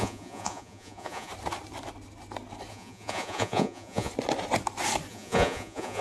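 Paper cards and leaflets being handled and shuffled by gloved hands, light rustling with scattered small taps, and one sharp click about five and a half seconds in.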